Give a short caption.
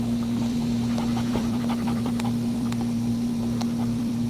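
Maltese mother dog panting over a steady low hum.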